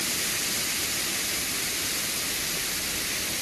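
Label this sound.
rushing noise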